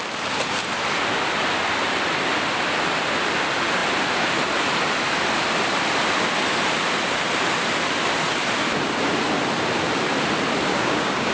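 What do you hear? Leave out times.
A rushing mountain creek.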